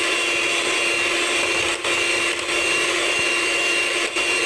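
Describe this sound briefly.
Electric hand mixer running steadily at speed, its beaters whipping heavy cream that has already doubled in volume.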